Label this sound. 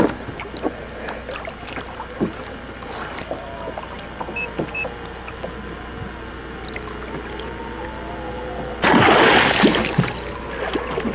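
water splash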